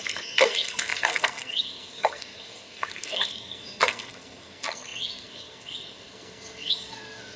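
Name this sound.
birds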